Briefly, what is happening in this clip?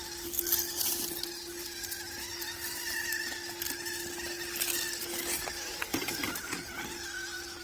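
Electric RC rock crawler with a Hobbywing Xerun AXE 2800KV brushless motor crawling up a rocky slope: a steady whine from the motor.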